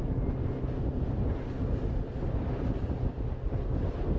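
Heavy wind buffeting the microphone over the steady drone of the boat's engine as it runs through choppy water.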